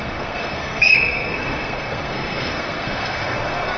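Wrestling referee's whistle blown once, a short shrill blast about a second in, signalling the start of the next period of the bout, over a low arena crowd murmur.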